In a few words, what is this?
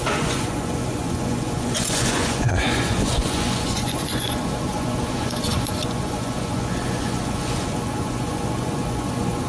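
calipers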